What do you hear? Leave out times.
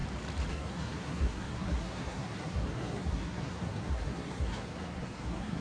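Wind buffeting the microphone in uneven low rumbles over the steady wash of sea waves against a rocky shore.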